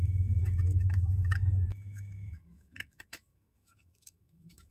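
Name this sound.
plastic case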